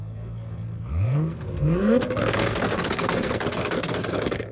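Toyota Supra MK4's 2JZ straight-six idling, then revved quickly twice. It is then held high with a rapid stream of pops and crackles from the exhaust, the anti-lag firing, which cuts off suddenly near the end.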